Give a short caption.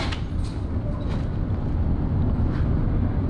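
A steady, loud low rumbling noise with a few faint clicks.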